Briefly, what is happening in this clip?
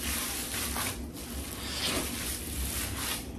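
Gloved hands kneading and squeezing a large mass of raw ground meat sausage filling: soft, irregular squishing over a low steady hum.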